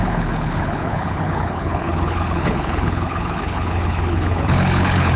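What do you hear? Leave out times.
Swaraj 855 FE tractor's three-cylinder diesel engine running hard under load as it tries to pull a loaded trolley stuck in soft dirt.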